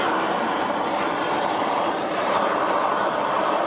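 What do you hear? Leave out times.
Gas torch burning with a steady hiss, heating a copper pot so that the tin inside melts for hand tinning.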